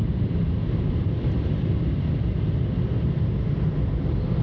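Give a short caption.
Steady low rumble of a car heard from inside the cabin as it rolls slowly, with a faint steady hum; the level stays even throughout.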